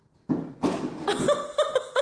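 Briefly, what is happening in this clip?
A woman's voice.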